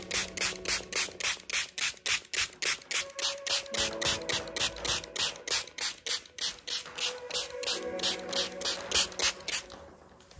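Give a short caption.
A wide brush stroking wet acrylic paint across a stretched canvas.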